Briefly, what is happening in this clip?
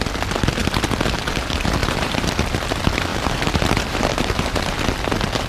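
Rain falling on the fabric of a Luxe Hex Peak pyramid tent, heard from inside: a steady patter of many separate drop hits.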